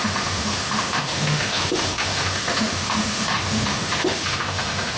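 Clothes iron pressed and slid over paper laid on a cardboard backcard: a soft, steady rustling hiss with faint scattered ticks.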